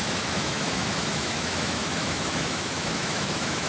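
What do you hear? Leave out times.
A waterfall in full flow, swollen with snowmelt, gives a steady, loud rush of falling water.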